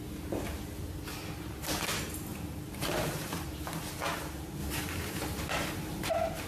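A kitten scrabbling about inside a nylon pop-up play tunnel: fabric rustling and paw scratching in about eight short bursts, the sharpest near the end.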